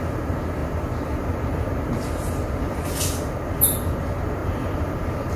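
Steady low rumble of a ship under way, heard inside its wheelhouse.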